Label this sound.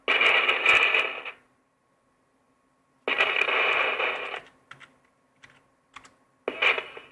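CB radio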